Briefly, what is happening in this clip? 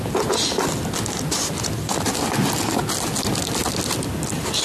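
Clear plastic sheet crinkling and rustling in irregular crackles as it is laid over a foil-lined cardboard box and pressed down by hand.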